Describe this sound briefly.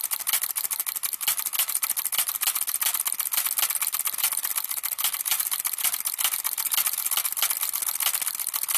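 Homemade Lenoir engine with a wooden cylinder running steadily. It gives a fast, even stream of sharp pops and clatter from its spark-fired strokes.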